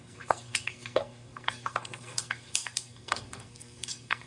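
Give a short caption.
A metal utensil clinking and knocking against a cooking pot of hot fat.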